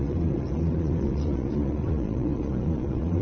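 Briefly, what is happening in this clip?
Steady cabin noise of an airliner in flight: a constant low drone of engines and rushing air, unchanging throughout.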